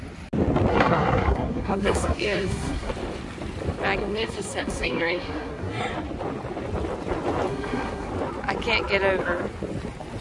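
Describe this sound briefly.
Strong wind buffeting the microphone on an open seashore, with the sea's surf underneath.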